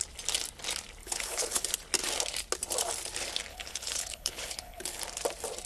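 Snails in their shells being stirred in a metal kadai with a perforated metal skimmer: shells clattering and the ladle scraping against the pan, irregular clicks over a steady sizzle of the simmering curry.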